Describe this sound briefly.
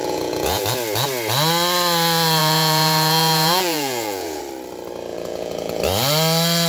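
Two-stroke Stihl-clone chainsaw revving to full throttle several times and dropping back to idle between.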